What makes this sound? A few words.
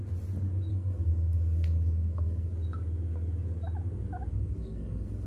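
monkey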